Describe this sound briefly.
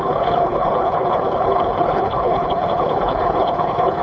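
Polly V miniature live-steam locomotive running along its track, heard from the footplate: a steady, fast mechanical running noise from the engine and wheels, with no pause or change.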